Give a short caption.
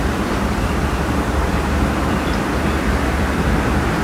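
Steady background hum and hiss, strongest at the low end, with no distinct events.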